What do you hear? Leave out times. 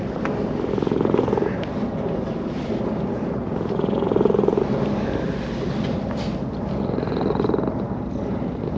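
Orange-and-white cat purring steadily while being stroked on the head and chin, a sign of contentment.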